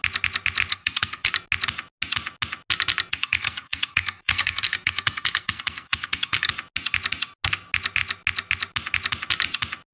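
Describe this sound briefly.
Typing on a computer keyboard.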